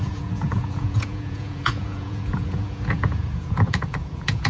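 Small scattered clicks and ticks of a T20 Torx screwdriver backing a screw out of a plastic rear-view mirror mount, with hands handling the mount. One sharper click comes about two seconds in, and a quick run of clicks comes near the end.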